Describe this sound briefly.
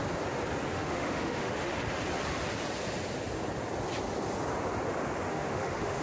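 Surf breaking and washing up a sandy beach, a steady rush of water with wind on the microphone.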